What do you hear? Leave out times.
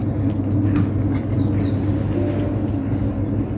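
A cat chewing and crunching a cooked chicken wing, with scattered sharp clicks, over a steady low hum.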